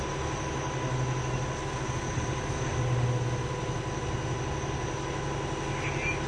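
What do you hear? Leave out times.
Steady drone of heavy vehicle engines running at idle, with a constant thin whine above the low hum.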